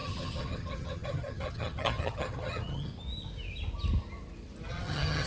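Chickens clucking, with a rooster crowing once about three seconds in.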